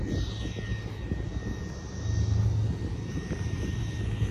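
Wind buffeting the phone's microphone on a boat's open deck, a rough gusting rumble over a steady engine drone with a faint high whine.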